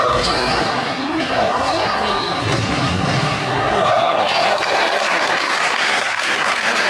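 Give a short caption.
Indoor football in a sports hall: players' shouted calls and the ball thudding on the hall floor.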